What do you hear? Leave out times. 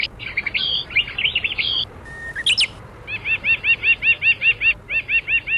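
Bird calls.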